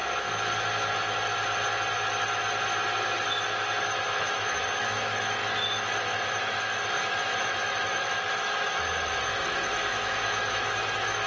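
Metal lathe running steadily at speed, a constant mechanical hum with high, steady whining tones from its drive. A center drill in the tailstock is boring a pilot hole into the end of a spinning steel bar.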